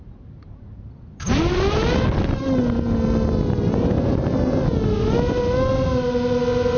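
Diatone FPV250 quadcopter's brushless motors and propellers spinning up suddenly about a second in, a rising whine that settles into a loud steady buzzing whine whose pitch wavers with the throttle. Heard close up through the onboard GoPro.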